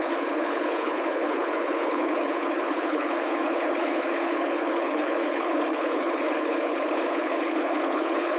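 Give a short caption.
JCB 3DX backhoe loader's diesel engine running steadily.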